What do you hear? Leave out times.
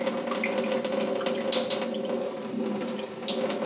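Kitchen mixer tap turned on to a very slow stream that starts suddenly and runs steadily into a stainless steel sink. Occasional small splashes and ticks come through as a rubber chest strap's sensors are held under the stream to wet them.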